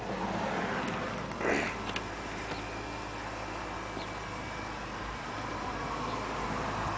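A car door latch clicks open and a door shuts about one and a half seconds in. Under it runs the steady idle of a VF Engineering supercharged BMW S54 straight-six, which becomes louder once the door is open.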